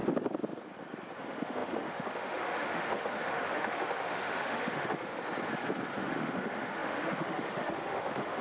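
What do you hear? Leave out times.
Aircraft engine and propeller noise heard from inside a light plane's cabin, loud and steady.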